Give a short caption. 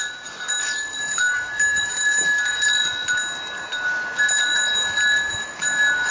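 Metal bells on grazing livestock ringing on and on, several clear tones holding with brief gaps.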